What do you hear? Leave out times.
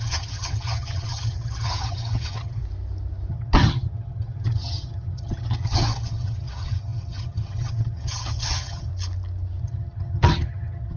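Steel shovel scooping sand and gravel from a pile and tipping it into a metal wheelbarrow: repeated gritty scraping and crunching.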